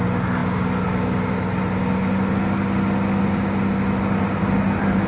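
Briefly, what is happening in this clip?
Truck engine running steadily.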